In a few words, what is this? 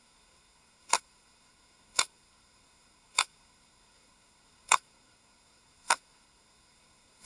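computer mouse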